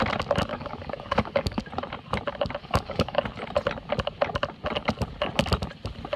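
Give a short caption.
A wagon pulled by two large dogs rolling over rough grass, rattling and knocking continuously with uneven jolts and bumps.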